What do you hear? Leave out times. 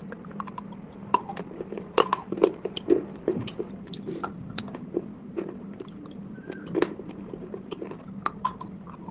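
Close-miked chewing of slate pencil pieces, with many sharp, irregular crunches as they are bitten and ground between the teeth. A low steady hum runs underneath.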